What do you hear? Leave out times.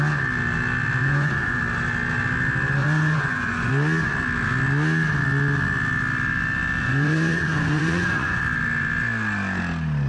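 Ski-Doo Summit snowmobile engine running under the rider's throttle, its pitch rising and falling with a steady high whine on top.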